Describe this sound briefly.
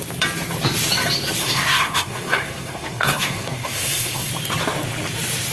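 A ladle stirring and scraping in a black iron wok of buffalo rendang, with scattered clinks and knocks.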